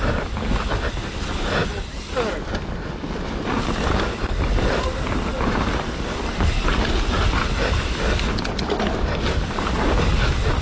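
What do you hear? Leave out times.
Mountain bike descending a dirt forest singletrack at race speed: wind buffeting the microphone over the steady rattle and clatter of the bike and its tyres on the dirt.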